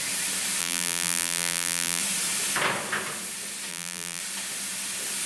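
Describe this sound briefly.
Steady hiss of steam with a low hum from a BR 9F 2-10-0 steam locomotive standing in steam.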